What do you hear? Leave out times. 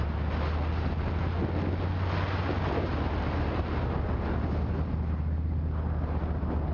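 Motorcycle engine running steadily while riding along, a constant low hum, with wind rushing over the microphone.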